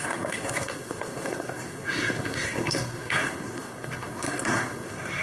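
A child eating close to the microphone: soft chewing and mouth smacks with scattered small clicks, and a few sharper ticks, the loudest about a second before the end.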